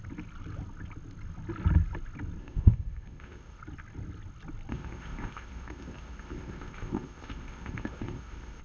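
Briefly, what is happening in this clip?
Water washing and lapping against a sea kayak's hull as it moves through light chop, with irregular low rumbling surges.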